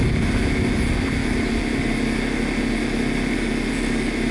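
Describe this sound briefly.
Steady outdoor background noise on a camcorder microphone.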